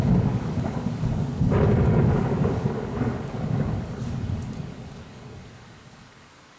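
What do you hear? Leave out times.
Thunder over steady rain.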